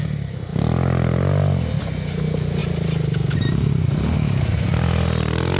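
Quad bike (ATV) engine revving as it climbs over dirt mounds. The throttle eases off briefly just before half a second in, then opens up again and holds.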